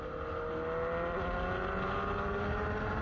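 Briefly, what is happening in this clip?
Sport motorcycle engine pulling hard in a high gear.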